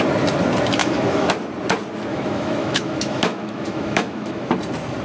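A long, machete-like knife chopping roast pork on a wooden cutting board: about six sharp, irregular chops from about one and a half seconds in, over a steady background din.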